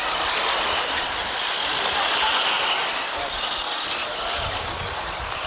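Electric radio-controlled off-road buggies racing: a high, shifting whine from their motors and gears over a steady hiss.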